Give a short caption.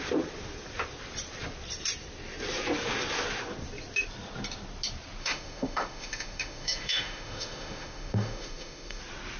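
Cutlery and dishes clinking: scattered light clicks and taps at irregular intervals.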